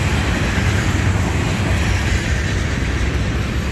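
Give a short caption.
Loaded freight cars of a trash train rolling past at close range: a steady low rumble and clatter of steel wheels on rail.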